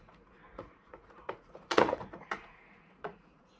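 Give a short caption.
Plastic pry tools clicking and knocking against a BMW M2 side-mirror cap and its housing as the cap is pried at to release its clips: a string of short, irregular clicks.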